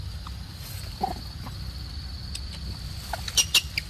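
A macaque eating a mango, with a few short, sharp mouth clicks. Two of them come close together near the end and are the loudest. Under them run a thin, steady high tone and a low rumble.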